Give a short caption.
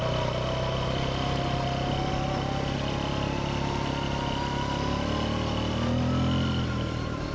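Vehicle engine running while driving along a rough dirt track.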